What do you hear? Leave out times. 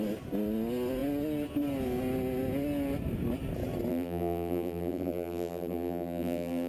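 Two-stroke dirt bike engine on the move, its pitch rising and falling over and over as the throttle opens and closes and the gears change. Low rumble from the ride runs underneath.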